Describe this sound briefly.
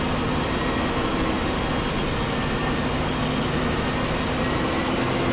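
Diesel bus engine idling steadily.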